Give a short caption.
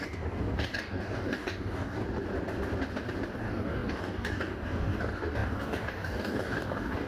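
VT614 diesel multiple unit running along the line, heard from aboard: a steady rumble with the wheels clicking over rail joints all through.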